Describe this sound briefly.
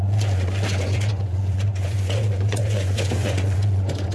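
Junk being rummaged and shifted inside a plastic wheeled trash cart: irregular knocks, scrapes and rustles of metal and plastic. Under it runs the steady low hum of an idling pickup engine.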